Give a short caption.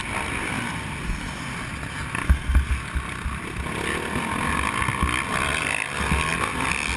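Dirt bike engine running under way, heard from on board, its pitch rising and falling as it rides the track. Frequent short low thumps of wind buffeting and bumps on the microphone break in throughout.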